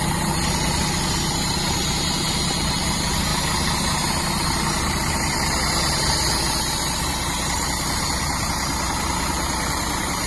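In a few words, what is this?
truck engine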